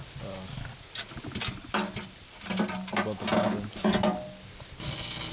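Arcing and burning aluminium drink can inside a running microwave oven: scattered sharp crackling snaps, several a second in spells. About five seconds in, a loud hissing crackle starts suddenly.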